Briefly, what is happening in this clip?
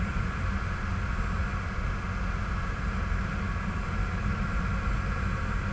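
A small boat's engine running steadily while under way, a constant drone that does not change.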